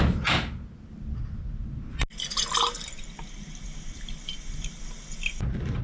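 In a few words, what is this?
running water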